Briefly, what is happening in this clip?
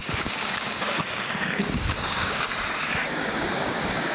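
Waterfall pouring into a rock pool, a loud steady rush of falling and splashing water close to the microphone.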